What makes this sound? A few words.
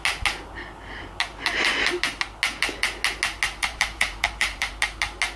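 hair straightener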